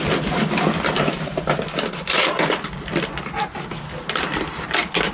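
Cardboard and plastic packaging rustling and crinkling as a small boxed tool is unpacked by hand, with scattered clicks and light knocks. The loudest rustle comes about two and a half seconds in.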